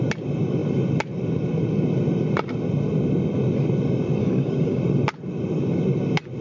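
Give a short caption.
Gas-fired melting furnace burner running with a steady rushing noise, with scattered sharp metallic clicks and knocks.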